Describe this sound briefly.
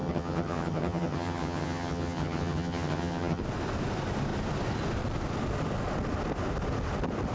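Steady loud road and wind noise from inside a vehicle cruising at highway speed, with a low engine hum beneath it.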